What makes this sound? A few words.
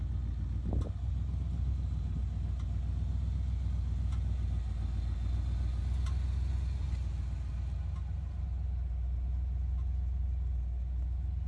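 car engine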